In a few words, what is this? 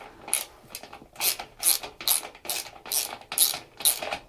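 ratchet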